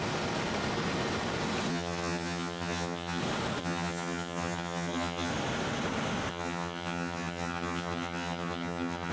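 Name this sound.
jet airliner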